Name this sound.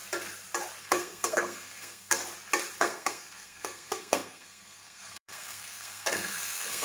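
frying food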